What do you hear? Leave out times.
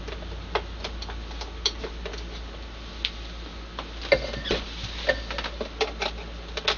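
Screwdriver backing small screws out of a plastic LCD monitor case: irregular sharp clicks and ticks throughout, over a low steady hum.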